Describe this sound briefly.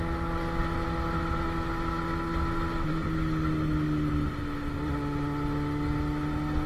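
Motorcycle engine running steadily while riding, with wind rumble on the microphone.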